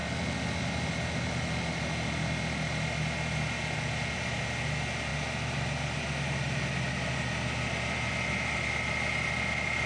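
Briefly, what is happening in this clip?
Air-cooled residential heat pump outdoor unit with a VFD-driven variable-speed compressor running in cooling mode.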